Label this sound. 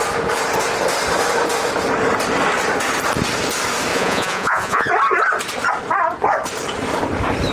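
dog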